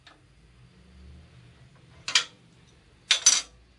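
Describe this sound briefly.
Metal tools clinking and knocking on a band saw's steel table: a few separate sharp metallic clinks and taps.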